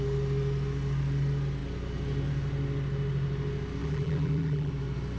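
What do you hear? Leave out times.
Toro Z-Master 4000 zero-turn mower running steadily while cutting grass, its engine hum holding an even pitch. It fades a little as the mower moves off across the yard.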